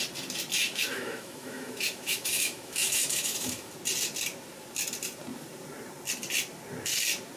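A vintage restored Nashville Barber Supply Kaeser's No. 402 straight razor scraping through lathered stubble in short strokes, about a dozen crisp rasps with brief pauses between them.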